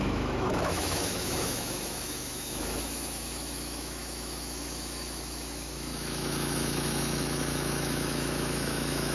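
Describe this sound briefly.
Wood-Mizer LT15 band sawmill running as its blade makes the opening cut through a large alder log.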